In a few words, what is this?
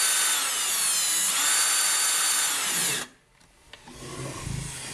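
cordless drill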